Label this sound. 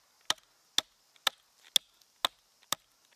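hatchet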